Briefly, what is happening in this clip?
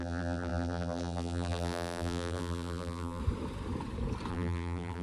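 Amtrak passenger train rumbling past on the rails.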